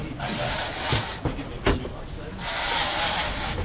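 Fishing reel ratcheting as line is played on a hooked fish, over a low rumble and two spells of hiss, with one sharp knock just before the middle.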